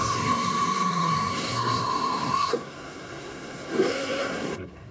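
Pneumatic air tool run twice. First comes a steady high whine with air hiss for almost three seconds, winding down at the end. Then a shorter, lower-pitched burst comes about four seconds in.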